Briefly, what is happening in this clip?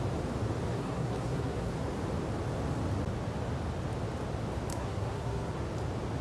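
A steady, even rushing noise with no distinct events.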